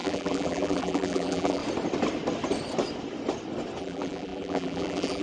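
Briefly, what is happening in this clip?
Passenger train coach running on the track, its wheels clicking over the rail joints, heard from the open coach doorway.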